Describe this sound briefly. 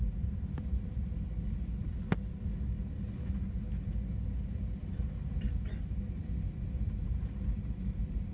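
Steady cabin rumble of an Airbus A321-200 taxiing, heard from inside the cabin: the engines at low taxi thrust and the airframe rumbling over the taxiway, with a faint steady hum above the rumble.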